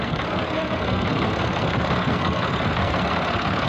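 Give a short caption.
Ford tractor engine running steadily while pulling a trolley through loose ploughed soil.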